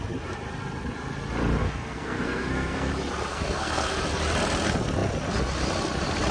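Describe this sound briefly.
Honda Wave 110 motorcycle's small single-cylinder four-stroke engine running as it is ridden along the road.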